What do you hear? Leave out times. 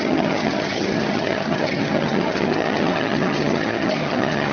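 Steady, dense clatter of a padlock workshop's power punch presses and other machines running together. Many small metallic clicks and knocks run on without a pause.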